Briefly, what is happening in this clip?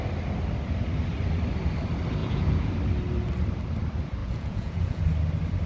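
Outdoor background noise: a steady low rumble with no distinct events.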